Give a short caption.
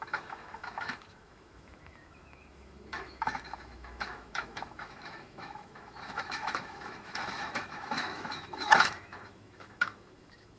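Irregular mechanical clicking and scraping in short clusters, with quiet pauses between.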